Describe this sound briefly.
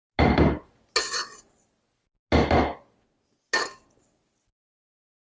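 A spatula scraping and knocking against a stainless steel mixing bowl while the last of the key lime filling is scraped out.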